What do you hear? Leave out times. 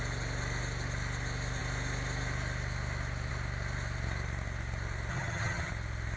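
Triumph Bonneville T120's parallel-twin engine running steadily at a cruise, heard from the rider's helmet position with wind rushing past.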